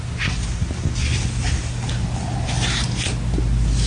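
Fabric rustling and handling noises as a fleece blanket and the camera are moved around, with a sharp knock about three seconds in, over a steady low hum.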